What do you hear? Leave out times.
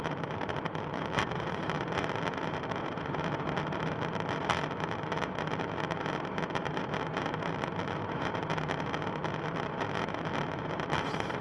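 Steady in-flight noise of a KC-135 Stratotanker heard inside the boom operator's pod: rushing airflow over the fuselage and a continuous engine drone.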